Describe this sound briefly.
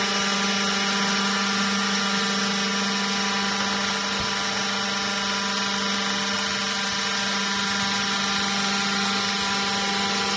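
Vertical hydraulic baler's electric motor and hydraulic pump running with a steady hum while the ram drives the press plate down, compressing a load of cardboard.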